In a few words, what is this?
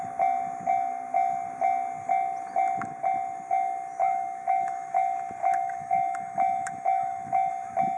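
crossing bell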